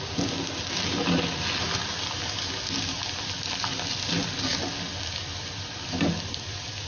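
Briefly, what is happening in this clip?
Oil sizzling steadily as slices of raw banana (vazhaikkai) and potato deep-fry in a pan.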